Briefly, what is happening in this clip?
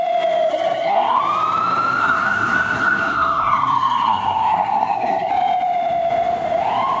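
Fire engine siren wailing, its pitch sweeping up and falling away again and again.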